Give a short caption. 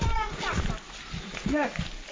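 Footsteps on a forest path covered in dry leaves, in many short irregular steps, with people's voices talking at times.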